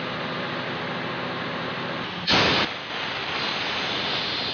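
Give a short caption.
Reconditioned Tanabe HC-277A main air compressor running under test with a steady mechanical drone.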